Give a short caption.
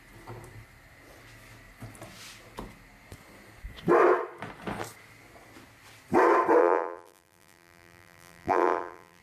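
German Shepherd dog barking.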